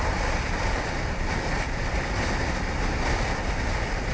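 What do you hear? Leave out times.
Kawasaki ZX-10R inline-four sportbike being ridden, its engine and the wind rush blending into one steady, loud, unchanging noise.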